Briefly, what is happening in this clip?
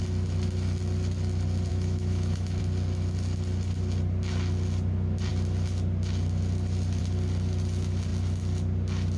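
Shielded metal arc (stick) welding with a 1/8-inch 7018 electrode on rusty steel.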